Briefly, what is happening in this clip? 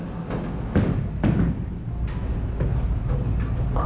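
Bowling alley: a steady rumble of bowling balls rolling down the lanes.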